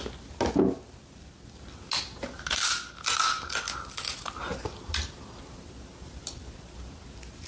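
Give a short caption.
Boiled snow crab leg shells being cracked and snapped apart by hand: sharp cracks and crunches come in irregular clusters, some single and some in quick runs of several.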